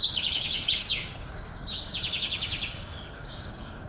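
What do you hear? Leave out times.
Shallow stream running over rocks, a steady rushing of water.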